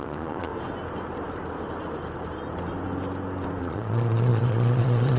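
Road and tyre noise heard from inside a moving car, then about four seconds in a loud, steady car horn blast starts and is held.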